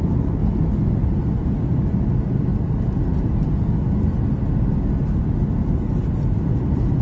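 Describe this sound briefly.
Steady cabin noise inside a Boeing 737-800 on final approach with flaps extended: a low, even rumble of the engines and rushing air, with a faint steady whine above it.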